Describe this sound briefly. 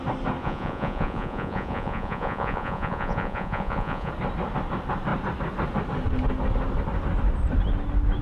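Steam locomotive working a passenger train, its exhaust beating in a rapid, steady chuff.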